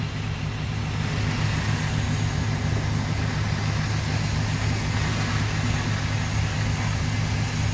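An engine running steadily at idle, a constant low hum, with a broad hiss that grows a little louder about a second in.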